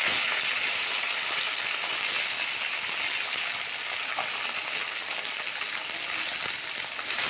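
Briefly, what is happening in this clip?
Small turmeric-and-chilli-coated whole fish sizzling as they fry in hot oil in an iron kadhai.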